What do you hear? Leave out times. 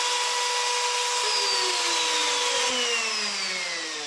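Black & Decker electric router switched on, whining up to speed within a moment and running steadily.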